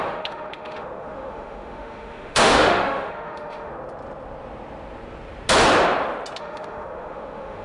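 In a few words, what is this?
pistol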